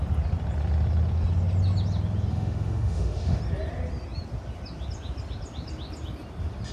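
Small songbirds chirping and calling in short high notes, more of them from about one and a half seconds in, with a quick falling run of notes near the end, over a steady low rumble.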